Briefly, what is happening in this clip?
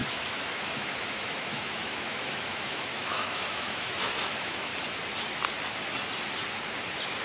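Steady outdoor ambience with an even hiss, broken by a few sharp light clicks and soft rustles as the sandwiches are assembled by hand.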